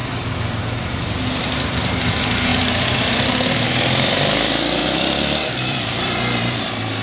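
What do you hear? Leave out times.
1971 Yamaha XS1B 650 cc parallel-twin four-stroke motorcycle engine running as the bike is ridden around, its note rising and falling with throttle and distance.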